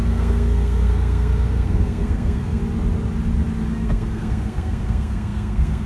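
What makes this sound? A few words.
bus engine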